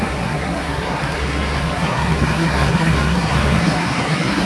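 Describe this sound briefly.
Tractor engine running steadily as the tractor drives over a silage clamp, rolling and compacting the chopped grass.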